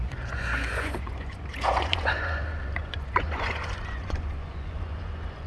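Baitcasting reel being cranked while fighting a hooked bass, over a steady low wind rumble, with a few short rushing bursts about a half, one and a half and three and a half seconds in.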